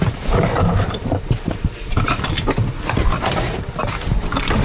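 Irregular scraping, shuffling and knocking of a person squeezing through a narrow rock crevice, with a low rumble underneath.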